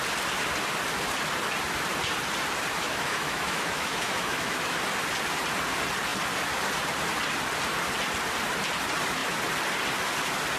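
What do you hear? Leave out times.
Severe hailstorm: hailstones and heavy rain pelting paved ground, with runoff pouring off an awning, a loud, steady downpour that does not let up.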